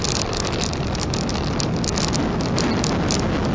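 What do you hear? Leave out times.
Steady rush of wind on the microphone mixed with road and engine noise from a motorbike riding at speed.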